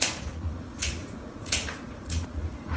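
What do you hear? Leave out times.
Cut flower stems being handled and arranged: a few short crisp clicks and rustles.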